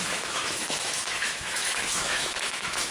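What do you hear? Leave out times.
Water falling like rain down a mine shaft, many drops pattering irregularly on rock and standing water.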